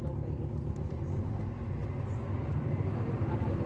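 The Cummins ISL9 inline-six diesel of a 2011 NABI 416.15 transit bus, heard from inside the cabin while the bus is under way. It gives a steady low drone that grows somewhat louder over the second half.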